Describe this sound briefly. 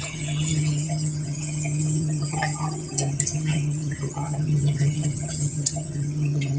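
Marinated pork deep-frying in oil in a wok: a faint, steady sizzle with scattered small pops and crackles, over a steady low hum.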